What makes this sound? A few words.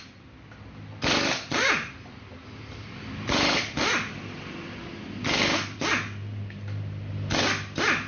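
impact wrench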